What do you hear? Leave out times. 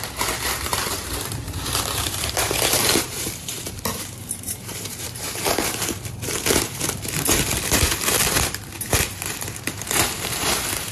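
Plastic cling film crinkling and tearing as it is cut open with kitchen scissors and pulled back off a tray: irregular crackling with a few sharper snaps.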